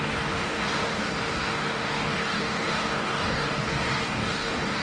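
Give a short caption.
HDPE raffia tape stretching line running: a steady machine drone of motors and rollers, with a few constant hum tones and a faint, even ticking over it.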